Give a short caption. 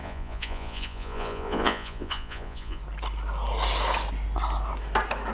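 Close-miked eating sounds: chewing and biting, with frequent short sharp clicks scattered throughout, over a steady low hum.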